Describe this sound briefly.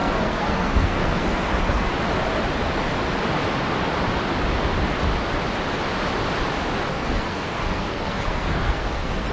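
Steady wind noise buffeting the microphone, mixed with the even wash of distant surf on a wide open beach.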